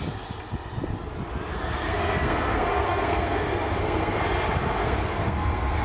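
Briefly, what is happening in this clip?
The twin rear-mounted Rolls-Royce Tay turbofans of a Fokker 100 spooling up to takeoff power on its takeoff run.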